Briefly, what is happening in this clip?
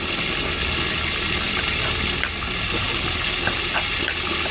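Knife scraping the skin off ginger root over a wooden cutting board.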